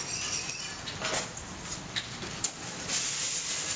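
Steady noise of a busy roadside with motorbike and scooter traffic, broken by a few sharp knocks and clinks; the hiss grows brighter about three seconds in.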